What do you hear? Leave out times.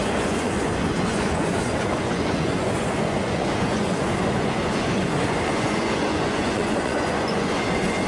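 A train rolling past: steady loud noise of steel wheels on rails.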